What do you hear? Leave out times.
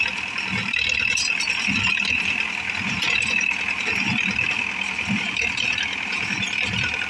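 Belarus MTZ-82 tractor's four-cylinder diesel engine running under load as it pulls and drives a small square baler, with the baler's mechanism clattering along with it.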